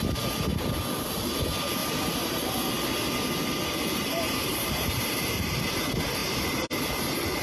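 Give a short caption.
Steady jet aircraft engine noise, an even roar with a faint high whine.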